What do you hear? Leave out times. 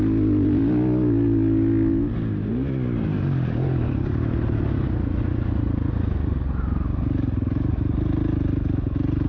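KTM 450SXF's four-stroke single-cylinder engine running under changing throttle on a motocross track.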